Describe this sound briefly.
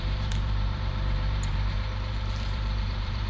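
Rear-load garbage truck's diesel engine idling steadily.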